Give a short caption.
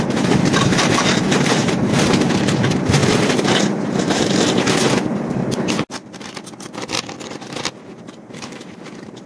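Felt-tip marker pen scratching and tapping on paper.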